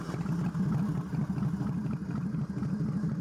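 Motorcycle engine running at low revs with an uneven pulsing beat, just after being started.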